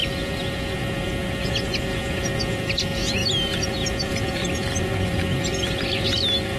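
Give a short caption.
Small songbirds chirping and twittering in quick, scattered calls, over a faint steady hum.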